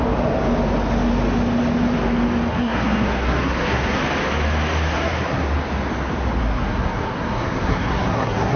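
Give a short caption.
City street traffic: cars, vans and buses with their engines running, among them a Karosa B732 city bus with its diesel engine running.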